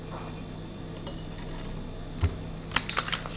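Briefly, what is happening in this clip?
Orange juice poured from a plastic bottle into a glass mug.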